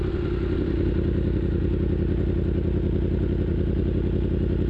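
Yamaha R1M's crossplane inline-four engine running steadily, holding an even pitch with no revving.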